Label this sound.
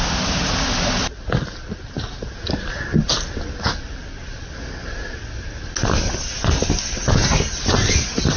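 footsteps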